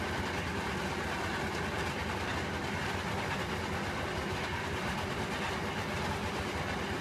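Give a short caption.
M19 railroad speeder running steadily along the track, heard from inside its cab: a constant engine drone with the wheels rolling on the rails.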